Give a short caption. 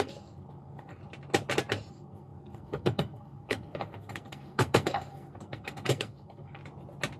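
Irregular clicks and light knocks of a perforated ceiling air-conditioning diffuser being handled and worked loose from its ceiling panel, some in quick clusters, over a steady low hum.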